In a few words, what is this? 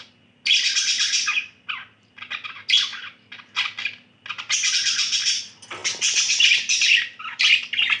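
budgerigar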